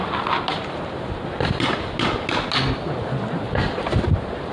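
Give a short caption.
Paintball markers firing across the field.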